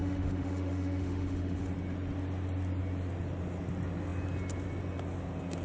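Steady low mechanical hum of an idling engine, holding one even pitch throughout, with a few light clicks near the end.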